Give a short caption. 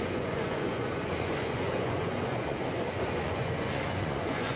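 Freight train wagons rolling steadily past at a level crossing, a continuous rumble and clatter of steel wheels on rail.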